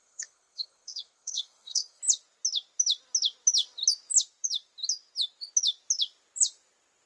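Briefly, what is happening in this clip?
Saffron finch (canário-da-terra) singing.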